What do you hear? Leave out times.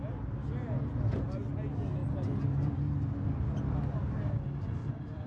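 A vehicle engine running steadily at idle, a low continuous drone, under the chatter of a crowd of people talking.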